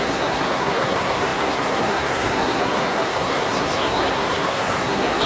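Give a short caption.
Waterfall: a steady rush of falling water, with short high bird chirps scattered throughout.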